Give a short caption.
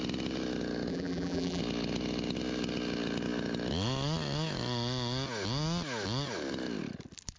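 Gas chainsaw running at full throttle as it cuts through a tree trunk.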